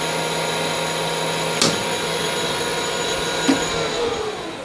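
Lathe motor and spindle running with a steady whine of several tones while a skim cut is taken, with a sharp click about two seconds in and a smaller one later. Near the end the whine falls in pitch and fades as the spindle is switched off and coasts down.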